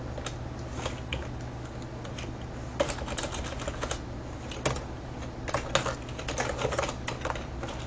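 Keys being typed on a computer keyboard: scattered key presses, sparse at first and coming in quicker runs from about a third of the way in, over a steady low hum.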